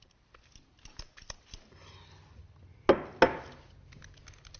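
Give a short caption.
Spatula scraping and tapping against a ceramic mixing bowl as cream cheese batter is poured out, with small scattered clicks.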